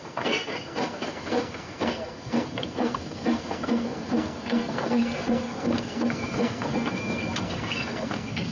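Quarry Hunslet 0-4-0 tank steam locomotive working slowly past, its exhaust chuffing about twice a second, loudest in the middle as it passes close. Near the end the chuffs die away, leaving a steady hiss of steam.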